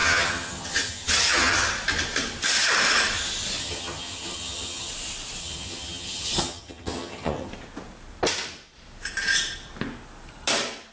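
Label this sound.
power tool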